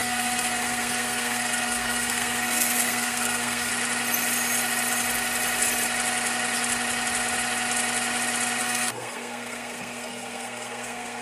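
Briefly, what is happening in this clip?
Metal lathe running with its chuck spinning.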